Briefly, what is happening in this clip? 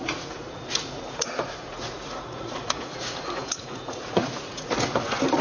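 Light, irregular clicks and taps of an opened smartphone and small tools being handled on a repair bench.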